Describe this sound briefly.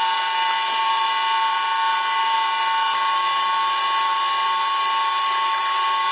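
Vintage metal lathe running, a loud steady whine from its drive while the tool turns down the outside of a nylon workpiece.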